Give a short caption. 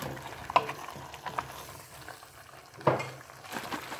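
A wooden spoon stirring chunks of pork and taro in a stainless steel pot, with scattered knocks of the spoon against the pot over a low sizzle of the meat frying.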